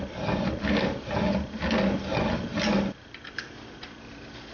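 Chisel in a honing guide being pushed back and forth on a 5,000-grit sharpening stone, honing the bevel: a gritty rasping stroke about once a second, four strokes in all. The strokes stop about three seconds in, leaving only light handling noises.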